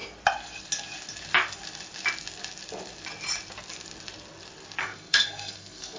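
Chopped garlic and ginger sizzling in a teaspoon of hot oil in a small pot, with a spoon stirring and scraping the pot in irregular strokes.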